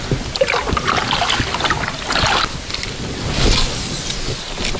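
Scattered knocks and clicks of gear and hands moving in a plastic kayak on calm water, with light water sounds around the hull. A louder rush of noise comes a little past the middle and a sharp click near the end.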